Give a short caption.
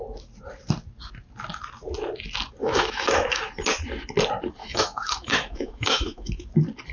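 Close-miked biting and chewing of shell-shaped filled macarons: the crisp shells crackle in bursts of sharp clicks, with short pauses between mouthfuls.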